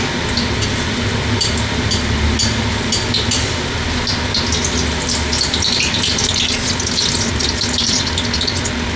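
A batter pitha deep-frying in hot oil in a kadai: steady sizzling with many sharp crackles and pops of spattering oil as the cake puffs up.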